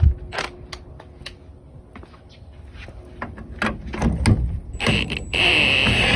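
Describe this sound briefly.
A powered socket wrench spinning the piston retaining nut down onto a hydraulic cylinder rod: first a few clicks and knocks.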